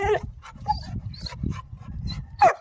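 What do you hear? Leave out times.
Yellow Labrador puppies barking: short, high single barks spaced irregularly, several in quick pairs, with a low rumble in between at times.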